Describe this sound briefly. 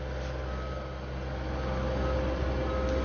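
ASV RT-50 compact track loader's diesel engine running steadily, with its backup alarm beeping in short runs as the machine reverses.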